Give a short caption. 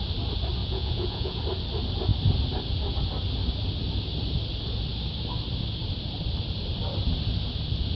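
Outdoor yard ambience: a steady high-pitched drone like insects runs throughout, with low wind or handling rumble on the microphone and faint distant voices now and then.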